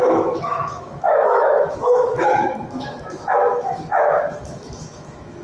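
Dogs barking in a shelter kennel: a run of loud barks over the first four seconds or so, then quieter.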